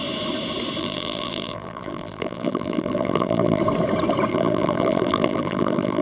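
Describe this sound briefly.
A scuba diver breathing through a regulator underwater.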